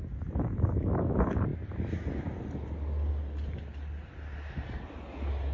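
Wind buffeting a phone's microphone: a low rumble, gusting louder in the first couple of seconds.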